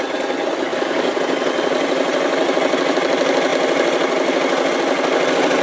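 Brother JS-23 sewing machine stitching through fabric at a steady, rapid pace, then stopping abruptly at the end. It runs smoothly, without knocking or clicking, now that its binding shuttle hook has been freed.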